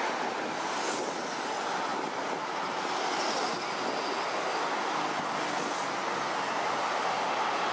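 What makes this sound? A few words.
road traffic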